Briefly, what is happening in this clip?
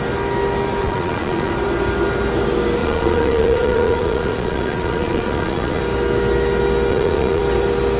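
Machinery of a plastic pelletizing line, its blowers and motors, running steadily: a constant drone with several steady tones over an even hiss.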